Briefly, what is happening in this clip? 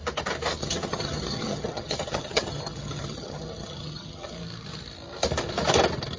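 Two Beyblade X tops, Tyranno Beat 4-80 Rush and Knight Mail 9-60 Free Ball, spinning in a plastic stadium: a steady whirring rattle of their tips on the floor.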